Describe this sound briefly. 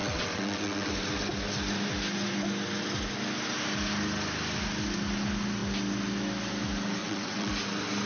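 Walk-behind lawn mower's small engine running steadily while the mower is pushed across the grass cutting.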